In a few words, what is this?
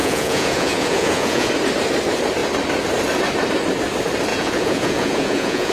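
train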